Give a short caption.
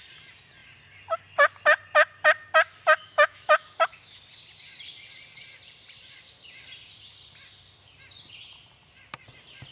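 Wild turkey yelping.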